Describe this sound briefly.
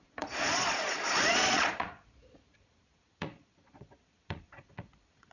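Cordless drill running in short bursts, driving bolts down through a mitre saw's base into tapped holes.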